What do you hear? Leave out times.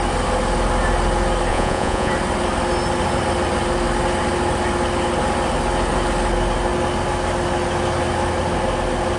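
Train engines and equipment giving a steady, many-toned hum over a low rumble.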